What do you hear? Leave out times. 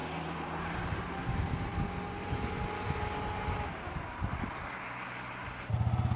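Road vehicle engines running and idling close by, a steady engine hum.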